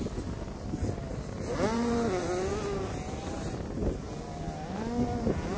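Dirt bike engine revving up and down as it is ridden around the motocross track, its pitch rising and falling in two bursts of throttle, with wind rumbling on the microphone.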